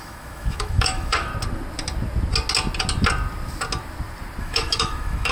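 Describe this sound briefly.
Light metallic clicks and clinks of a wrench on a steel fuel-line fitting at a Gravely tractor's sediment bowl, about ten sharp ticks at uneven spacing, some in quick pairs, over a low rumble.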